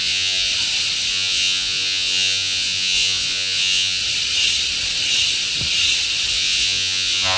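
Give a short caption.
Shallow rainforest stream running with a steady hiss.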